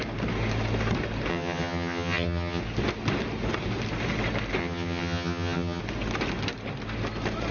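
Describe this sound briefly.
Water sprayers along a pole-and-line fishing boat's rail give a dense, steady hiss of spray on the sea, like heavy rain. Under it runs a steady low engine hum, with scattered sharp knocks.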